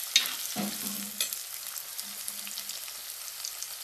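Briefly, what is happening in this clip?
Sliced onions and green chillies sizzling in hot oil in a chatti while a steel spoon stirs them.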